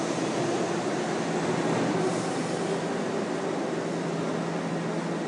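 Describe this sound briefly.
Steady rumble and hiss of a New York City subway train running through an underground station, with a low steady hum throughout.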